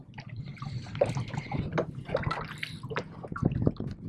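Water sloshing and splashing against the side of a small fishing boat, with scattered knocks and clicks throughout.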